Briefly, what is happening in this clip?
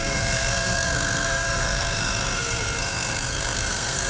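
Small liquid-circulation pump running steadily, pushing water and air bubbles through a tank holding an ultrasonic transducer. It gives a steady motor hum with several high steady tones, and faint high whines that slowly rise and fall.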